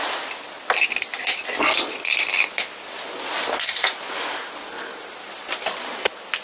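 Long, stringy, blue-tinged steel swarf coming off a lathe cut, clinking and tinkling against the machine in irregular clinks that thin out near the end.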